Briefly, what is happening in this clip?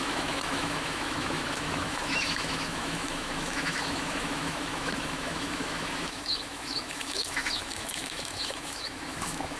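Roast meat torn apart by hand close to the microphone, giving sharp scattered clicks and snaps of skin and bone. Behind it is a steady riverside background with short animal calls now and then.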